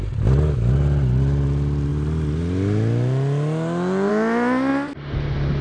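A motorcycle engine revving, its pitch climbing steadily for about two and a half seconds until it cuts off abruptly about five seconds in. Then a Honda PCX 125 scooter's single-cylinder engine runs at a steady pitch under way.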